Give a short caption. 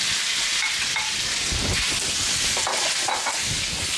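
Sliced hot dog sausages sizzling steadily in hot oil in a skillet, with scattered pops and a wooden spoon knocking and scraping as they are tipped in and stirred.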